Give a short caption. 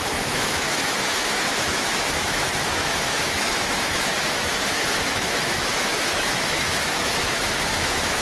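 Heavy rain falling steadily, an even unbroken hiss of downpour.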